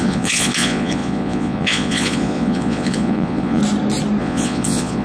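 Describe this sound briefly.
Scattered light clicks and taps of small objects being handled.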